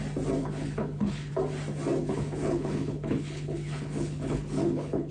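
A long thin wooden rolling pin (oklava) rolling and rubbing over gözleme dough on a large round board, in repeated back-and-forth strokes, two or three a second.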